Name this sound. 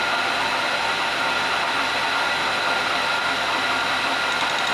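milling machine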